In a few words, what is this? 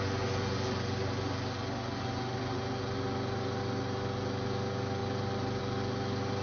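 small engine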